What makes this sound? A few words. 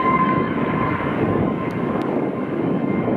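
jet engine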